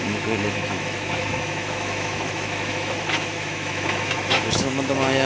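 JCB backhoe loader's diesel engine running with a steady low drone while the backhoe arm digs soil. A voice comes in near the end.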